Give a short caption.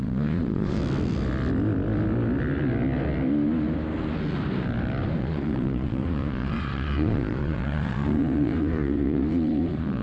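450-class motocross bike engine revving up and falling back again and again as the rider accelerates, shifts and brakes around a dirt track, heard from a helmet-mounted camera.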